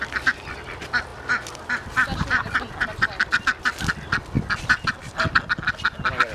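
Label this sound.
duck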